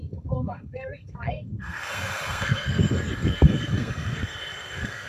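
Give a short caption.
Cordless Porter-Cable reciprocating saw with a wood pruning blade running as it cuts through a pine trunk.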